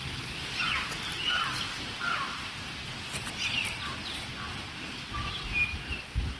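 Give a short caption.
Scattered short bird chirps and calls, several of them quick pitch glides.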